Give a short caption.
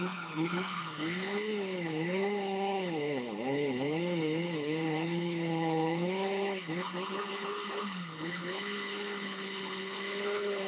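Chainsaw engine running and being revved, its pitch repeatedly rising and falling.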